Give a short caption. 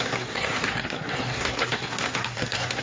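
Newspaper wrapping and shredded-paper packing rustling and crinkling as hands pull it apart, with many small crackles.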